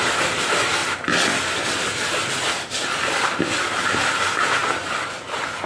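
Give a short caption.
A hand rubbing and stirring dry rice flour in a plastic bowl.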